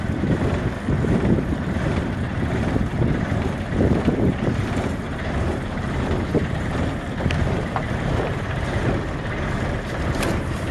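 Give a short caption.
Inboard diesel engine of a Yanmar Tobiuo 32 fishing boat running steadily as the boat moves under way, growing gradually louder over the course of the sound.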